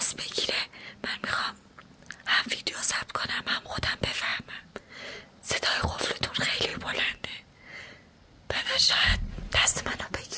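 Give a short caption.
A woman whispering, in short phrases broken by brief pauses.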